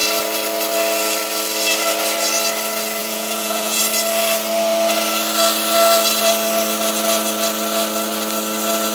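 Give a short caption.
Pressure washer running steadily, with the hiss of its high-pressure jet spraying across paver tiles.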